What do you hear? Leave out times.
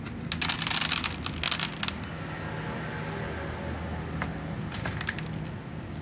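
Cats crunching dry kibble.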